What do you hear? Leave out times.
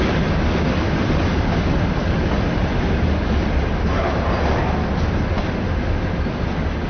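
Freight train rolling past, its wagon wheels clattering steadily over the rail joints.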